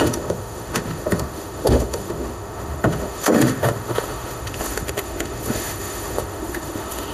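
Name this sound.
jump starter clamps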